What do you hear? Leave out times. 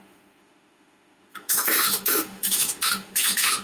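Fast typing on a computer keyboard in quick runs of keystrokes.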